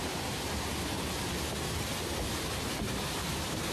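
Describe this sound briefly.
Steady rushing of a large, high-volume waterfall, with a few faint knocks of footsteps on wooden stair treads.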